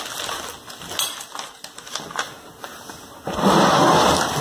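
Plastic-wrapped MRE pouches being handled and set down on a wooden table: scattered crinkles and small clicks, with a louder rustle of plastic packaging near the end.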